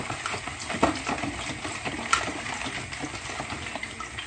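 Wooden spoon stirring lemon pieces in water in a plastic bowl: liquid sloshing, with many light knocks of the spoon against the bowl.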